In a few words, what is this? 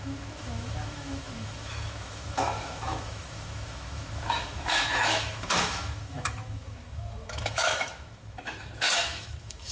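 spoon and pot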